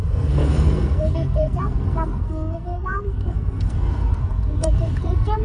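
Steady low road rumble of a moving car, heard from inside the cabin. Over it comes a child's voice in short, high, sliding sounds, with a laugh about one and a half seconds in.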